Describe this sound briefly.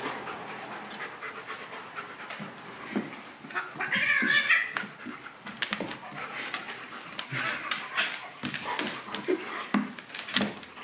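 A large dog panting hard while play-wrestling with a cat, with scuffling and claw clicks on a hardwood floor.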